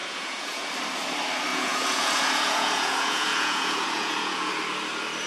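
A vehicle passing: a steady engine hum and rushing noise that swells to its loudest about two seconds in, then fades.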